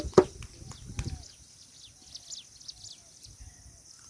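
Birds chirping faintly with short, high, falling calls scattered through a quiet stretch, after a few sharp knocks in the first half-second.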